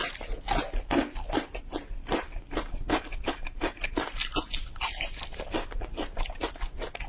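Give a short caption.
Close-miked eating: noodles and soup slurped from a bowl, and wet chewing and smacking with many short clicks.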